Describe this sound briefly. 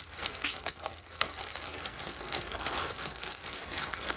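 A plastic poly mailer bag crinkling and rustling as it is torn open by hand, with a few sharp cracks of the plastic.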